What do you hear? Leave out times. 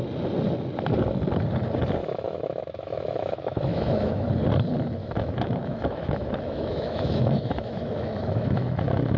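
A Plarail toy train running on plastic track: its small motor and plastic wheels make a steady rattling rumble, with occasional sharp clicks.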